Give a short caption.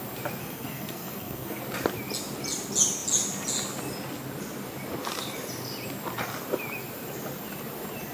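Rainforest ambience: a steady faint hiss of insects and distant wildlife, broken by a few sharp clicks.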